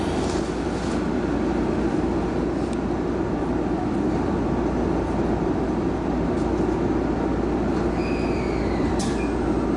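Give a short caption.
Steady hum and rumble of a Shizuoka Railway A3000 series electric train standing at a station, heard inside its rear cab.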